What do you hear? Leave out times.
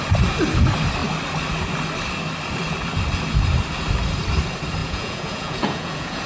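Steam whistle on the steam narrowboat President: several short toots, a burst of hissing steam.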